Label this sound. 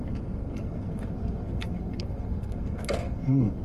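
plastic utensils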